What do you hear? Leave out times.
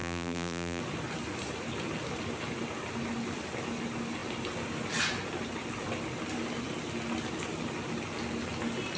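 Battered plantain fritters deep-frying in coconut oil: a faint, steady sizzle with four sharp pops and crackles from the hot oil.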